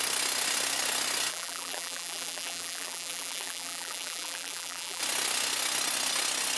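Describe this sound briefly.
Hand-held hydraulic rock drill hammering as it bores into a reinforced concrete diaphragm wall. The hammering is steady and unbroken.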